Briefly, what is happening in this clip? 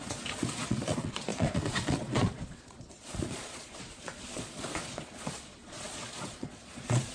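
A cardboard parcel and its plastic-wrapped contents being opened and handled by hand: uneven rustling and crinkling of packaging, with scattered sharp clicks and knocks.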